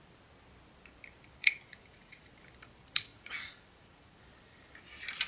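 Hard plastic parts of a Transformers figure clicking and snapping as a plastic rifle accessory is fitted into its hand. There are two sharp clicks about a second and a half apart, lighter ticks of handling, and a brushing scrape with a click near the end.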